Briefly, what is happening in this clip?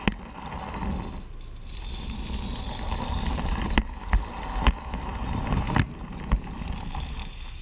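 Small live-steam garden-railway Garratt locomotive and its train running on the track, heard from a wagon behind it: a steady rolling rumble of wheels on rail with irregular sharp clicks and knocks.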